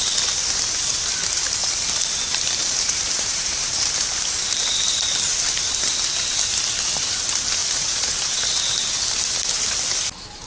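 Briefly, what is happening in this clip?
Rain falling on forest leaf litter.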